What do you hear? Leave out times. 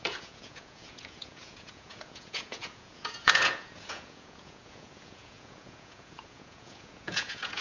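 Bread dough worked by hand across a bare tile countertop, with friction on the tile tightening the loaf's bottom seam.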